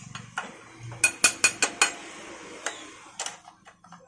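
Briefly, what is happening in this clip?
A dozen or so sharp metal taps and clinks with a light ring as a steel rod knocks the gear shafts and gears of a Hero Splendor gearbox down into their seats in the aluminium crankcase.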